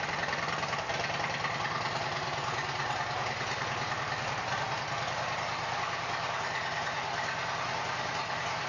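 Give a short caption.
2007 Harley-Davidson Ultra Classic's Twin Cam 96 V-twin engine idling steadily, with an even low pulsing from the exhaust.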